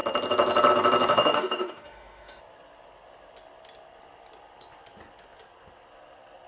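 Gear cutter on a milling machine cutting a tooth into a metal gear blank on a dividing head: a fast, ringing chatter that stops about two seconds in. A few faint light clicks follow.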